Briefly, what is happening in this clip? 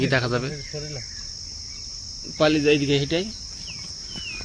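Insects trilling in a steady, high-pitched chorus throughout.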